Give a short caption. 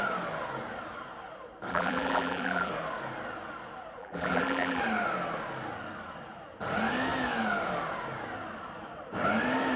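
Ninja 4-in-1 food processor running its auto chop programme on raw potatoes, carrots, green bell pepper and onion.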